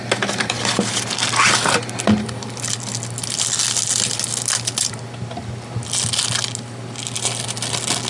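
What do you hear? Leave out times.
Crinkling and tearing of a cake-mix bag, with dry mix pouring into a stainless-steel mixing bowl.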